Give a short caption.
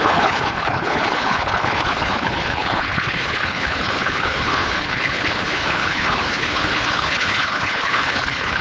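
Boat's open, carbureted inboard engine running steadily under way, with water rushing past the hull and wind on the microphone.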